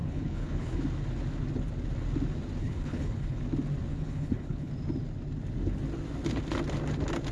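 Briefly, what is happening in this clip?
Heavy rain falling on a car's roof and windscreen, heard from inside the cabin, over the steady low hum of the car's engine running.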